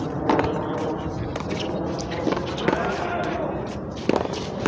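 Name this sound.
ball impact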